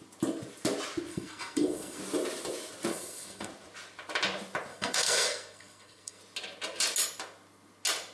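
Irregular knocks, clinks and scrapes of hands working on a satellite dish and its metal bracket, as washers and nuts are put on the bolts and hand-tightened. The loudest is a scrape about halfway through.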